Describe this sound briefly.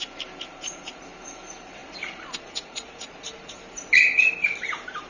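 Pomeranian puppy in a wire crate: a run of quick, sharp metallic clicks as it bites and paws at the wire bars.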